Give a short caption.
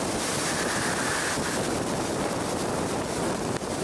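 Steady rush of road and wind noise from a Jeep driving along a highway at speed.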